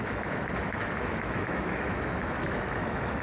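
Stadium crowd applauding, a steady wash of distant clapping, with one pair of hands clapping close by about four times a second.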